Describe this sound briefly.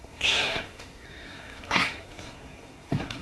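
Pair of rubber V-belts being pushed by hand onto the air compressor's motor and pump pulleys: scattered soft knocks and rubbing.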